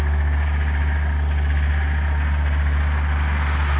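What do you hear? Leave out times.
John Deere 325 skid steer's diesel engine running steadily.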